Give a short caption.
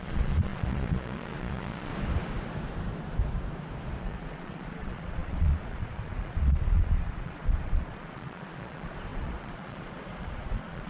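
Wind blowing across the microphone: a steady rushing hiss.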